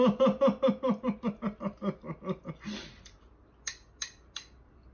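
A person laughing, a run of quick pulses fading away over about three seconds and ending in a breath out. Near the end, three light clicks of utensils against a dish.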